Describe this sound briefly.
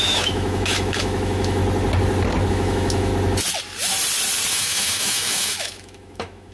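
A cordless drill with a step bit cutting a hole in a thin aluminium lid.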